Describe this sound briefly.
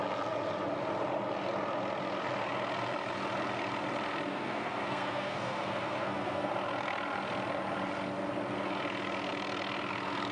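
MD 500 light turbine helicopter hovering close by, its rotor and engine giving a loud, steady drone with an even hum underneath.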